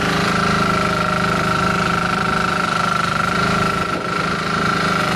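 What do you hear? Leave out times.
Jansen MB-2000 mini excavator's engine running steadily while it digs, with a constant high whine over the engine note that dips briefly several times.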